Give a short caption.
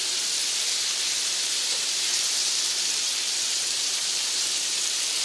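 Chicken wings and tenders frying in hot fat in a cast-iron skillet: a steady, even sizzle.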